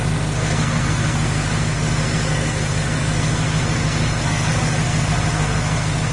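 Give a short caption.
1995 Chevrolet Impala SS's 5.7-litre LT1 V8 idling steadily.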